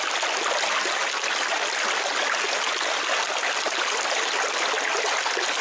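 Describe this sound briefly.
A stream running over stones.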